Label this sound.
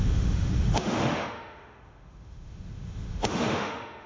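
gunshot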